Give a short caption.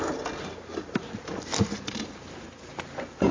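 Wrenches and metal parts clinking and knocking as the last bolts come out and the turbocharger is lifted off the exhaust manifold.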